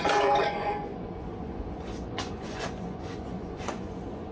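Stainless steel exhaust pipe clinking against the motorcycle as it is handled: one sharp metallic clink that rings briefly a moment in, then a few light taps.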